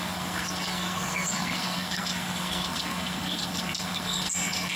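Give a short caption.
Tits calling with many scattered short, high chirps and twitters over a steady low hum.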